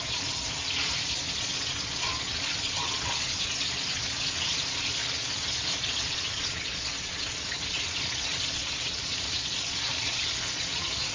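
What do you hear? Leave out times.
Battered chicken wings deep-frying in hot oil in a wok: a steady sizzle and bubbling, with now and then a light clink of the metal skimmer against the pan.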